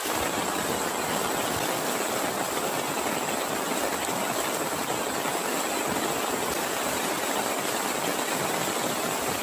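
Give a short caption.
Heavy rain pouring steadily onto a pond and grass: a dense, even hiss.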